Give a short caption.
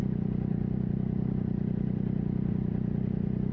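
Motorcycle engine idling steadily at a standstill, heard close up from a camera on the bike's tail; an even low hum with no revving.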